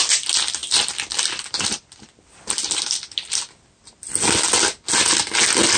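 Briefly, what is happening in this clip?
Vacuum-sealed plastic food packaging crinkling as a serrated knife slits it open and hands pull it apart, in four or so bursts with short pauses between.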